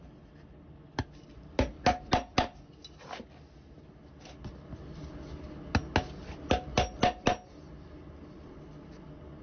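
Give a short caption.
Shoemaker's hammer tapping small nails through a boot's midsole into the welt, in short bursts of quick sharp taps with a slight ring.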